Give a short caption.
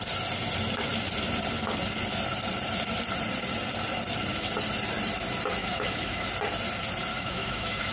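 Chopped onion frying in hot oil with cumin and mustard seeds: a steady sizzle.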